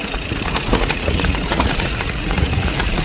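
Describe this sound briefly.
Mountain bike descending a rocky dirt singletrack: tyres rolling and crunching over dirt and loose stones, with the bike rattling and knocking over bumps and rocks above a continuous low rumble.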